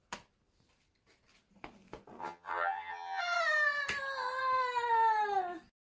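A few light knocks and taps of a wooden rolling pin and dough on a kitchen counter. Then, about halfway through, a loud, long wailing cry of about three seconds that rises sharply and then slowly falls in pitch.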